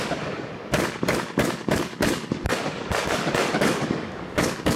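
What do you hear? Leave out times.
Pangu Fireworks 'Garden Party 1' 150-shot consumer fireworks cake firing: a rapid, near-continuous run of launch shots and bursts.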